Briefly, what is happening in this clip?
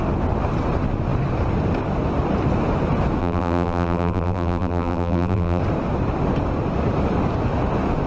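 Loud, steady rush of wind over the microphone of a camera riding a roller coaster, mixed with the rumble of the coaster train running along its track.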